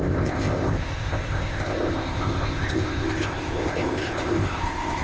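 MakerBot 3D printer running a print: its stepper motors whine in steady tones that change pitch as the print head moves, over a constant fan hum. A new, higher motor tone joins near the end.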